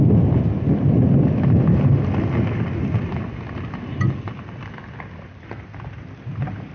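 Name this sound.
thunder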